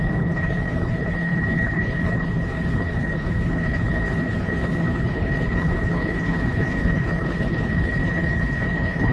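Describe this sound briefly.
Tour helicopter in cruise flight, heard from inside the cabin: a steady engine and rotor drone with a constant high-pitched whine over it.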